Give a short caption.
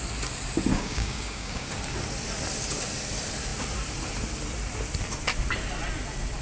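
Outdoor ambience: low wind rumble on the microphone with faint background voices, and a few sharp clicks from the phone being handled.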